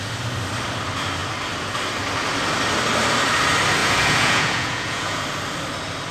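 A passing vehicle's rumbling noise that builds to a peak about four seconds in and then fades away.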